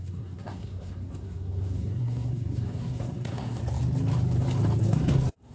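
Plastic wheels of a child's light-up ride-on toy rolling over rough concrete, a steady low rumble that grows louder as it comes close and then cuts off abruptly near the end.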